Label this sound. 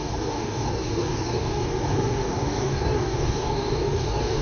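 blower fan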